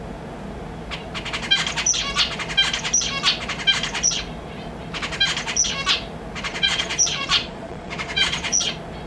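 A finch singing: runs of quick, warbled high notes in several phrases separated by short pauses, each phrase capped by a higher note.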